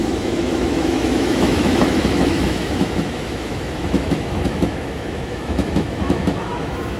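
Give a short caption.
An electric locomotive hauling new Seibu 40000 series cars on delivery passes close by: a swelling rumble as the locomotive goes past.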